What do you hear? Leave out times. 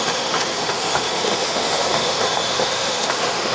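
Gauge 1 (45 mm) live steam locomotive running, with a steady hiss of steam over a rapid mechanical ticking.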